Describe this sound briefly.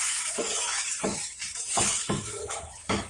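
Diced carrots and bell pepper frying in a nonstick pan.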